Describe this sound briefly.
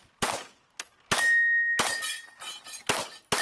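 Glock 34 9mm pistol fired in fast strings, dozens of shots in all, with steel targets ringing when hit.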